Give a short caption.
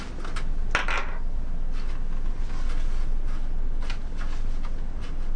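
Scattered clicks, knocks and scrapes of objects being handled, over a steady low hum.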